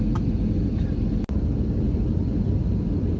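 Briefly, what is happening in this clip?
Steady low rumble of airliner cabin noise in flight: jet engines and airflow heard from inside the cabin.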